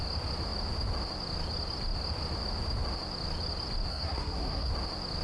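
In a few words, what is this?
insects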